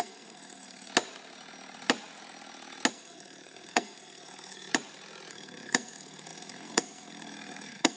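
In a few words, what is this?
hammer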